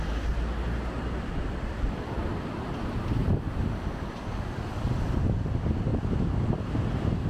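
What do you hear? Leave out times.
Road traffic passing close by, a steady rumble of engines and tyres.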